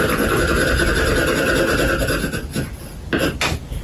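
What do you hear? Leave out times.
Coloured pencil shading on paper.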